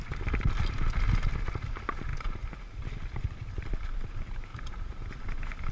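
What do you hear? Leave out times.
Mountain bike ridden fast over a dirt singletrack: tyres running over dirt and roots, with frequent short rattles and knocks from the bike over bumps, and wind rumbling on the microphone.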